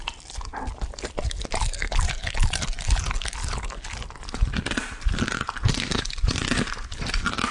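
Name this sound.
dog chewing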